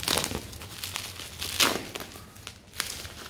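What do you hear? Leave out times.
Plastic bubble wrap crinkling in irregular bursts as hands pull and crumple it off a boxing glove.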